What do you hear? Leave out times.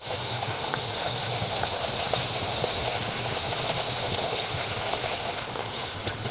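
Sliced potatoes frying in hot oil in a pot over a wood fire: the oil sizzles and bubbles steadily, with scattered small crackles.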